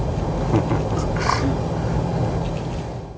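Cabin noise of a 1996 Buick Roadmaster estate wagon on the move: a steady low road and engine hum with a couple of light ticks. It fades out about two and a half seconds in and stops dead shortly before the end.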